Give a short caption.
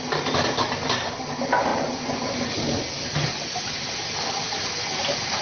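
Tap water running steadily while ceramic plates and bowls are rinsed by hand, knocking against each other and the dish rack many times.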